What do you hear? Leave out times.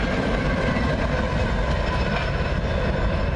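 Freight train of hopper cars rolling past, with its rear-helper diesel locomotives pushing and passing, a steady low rumble.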